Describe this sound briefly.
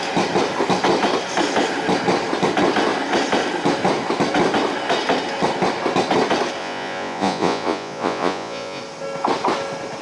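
Odakyu 1000 series electric commuter train passing over a level crossing, its wheels clattering over the rail joints.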